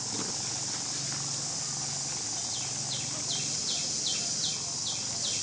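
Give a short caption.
Steady high-pitched drone of insects.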